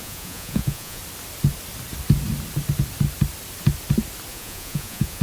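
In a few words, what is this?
thumps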